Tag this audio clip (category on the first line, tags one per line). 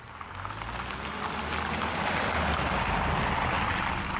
Sound effects > Vehicles
driving
car